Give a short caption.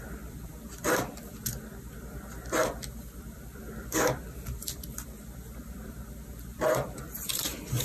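Handling sounds from decorating a paper planner.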